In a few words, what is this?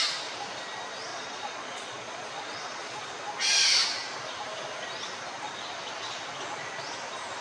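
animal call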